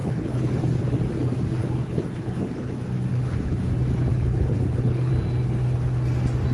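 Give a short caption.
A river boat's motor running steadily while cruising, a constant low hum over water and wind noise.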